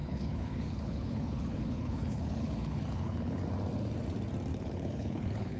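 A large group of motorcycles roaring by: a steady deep rumble of many engines that fades away near the end.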